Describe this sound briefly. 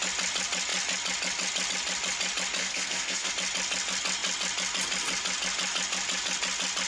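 Engine running steadily with an even, regular beat, just tuned by ear: its ignition timing and fuel mixture have been adjusted until it runs right.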